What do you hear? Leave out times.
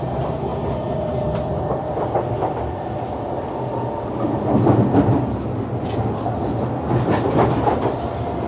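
Cabin noise of an SMRT C151 Kawasaki metro train under way: a steady rumble of wheels on rail.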